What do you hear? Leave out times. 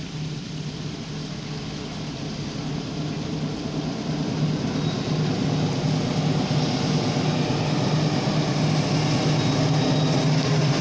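Ciremai Express passenger train, hauled by a diesel-electric locomotive, approaching and crossing a high steel trestle railway bridge.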